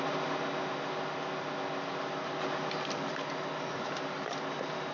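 An engine running steadily, giving a constant hum with a few faint clicks about four and a half seconds in.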